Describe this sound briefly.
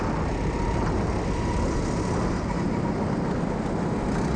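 Go-kart's small engine running loud and continuously under a dense rushing noise.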